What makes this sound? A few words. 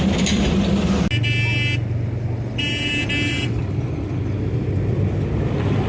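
traffic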